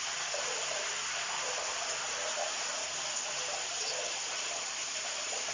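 Steady rush of running water in a bathroom, an even hiss that holds without a break.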